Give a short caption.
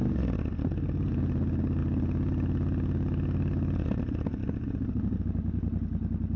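Triumph Scrambler 1200 XC's 1200 cc parallel-twin engine under way, its note climbing and dropping back several times as the bike accelerates and changes gear.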